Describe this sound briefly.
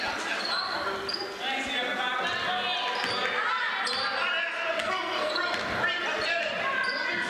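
A basketball being dribbled on a hardwood gym floor, with spectators' voices and shouts echoing around the gym.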